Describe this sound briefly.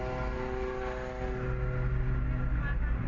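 Car interior road and engine noise while cruising at motorway speed: a steady low drone of tyres on concrete and the engine.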